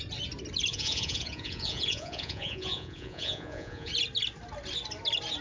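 A group of caged budgerigars chirping and chattering, a steady stream of short, quick high chirps.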